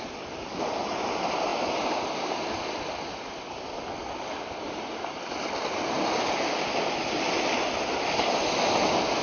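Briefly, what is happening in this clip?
Small sea waves breaking and washing up a sandy beach.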